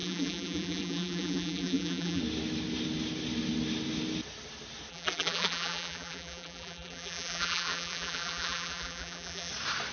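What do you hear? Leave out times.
Giesen drum coffee roaster running.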